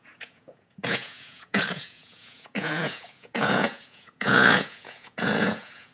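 Footsteps crunching through snow: six heavy crunches, roughly one a second.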